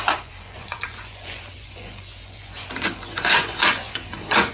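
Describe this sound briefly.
Clicks and clunks from a Sony MHC-VX55 mini hi-fi's cassette deck and front-panel buttons: the deck door opened, a cassette tape put in and the door shut.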